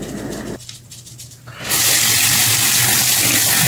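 Bathroom sink tap turned on about halfway through, with water then running steadily into the basin.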